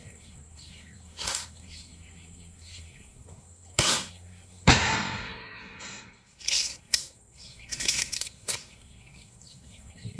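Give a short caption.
Sharp clicks and knocks of bamboo and wood as homemade bamboo slingshot toys are handled, loaded and fired.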